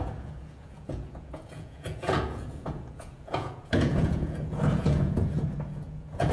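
Replacement dryer drive motor being worked into its sheet-metal mounting bracket: irregular metal scrapes, clunks and rattles as it is pushed and turned to seat in the bracket's notches, loudest in a burst about three and a half seconds in.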